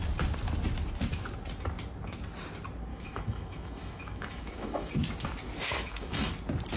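Shiba Inu's claws clicking on a vinyl floor as it walks, with scattered small ticks. About five and a half seconds in there is a loud sharp knock, then a few smaller ones.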